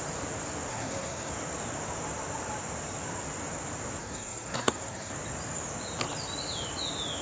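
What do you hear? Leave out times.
Steady high-pitched insect drone.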